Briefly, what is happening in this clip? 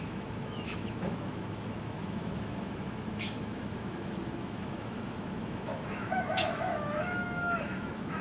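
Outdoor ambience.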